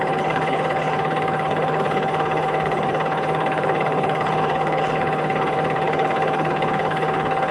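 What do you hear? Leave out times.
Steady mechanical hum and hiss with one constant whine, unchanging throughout.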